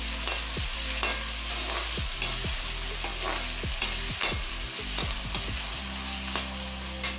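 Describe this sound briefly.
Chopped onions sizzling in hot oil in a metal kadai, the oil already tempered with crackled mustard seeds.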